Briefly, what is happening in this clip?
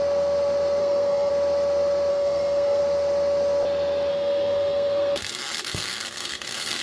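A steady hum.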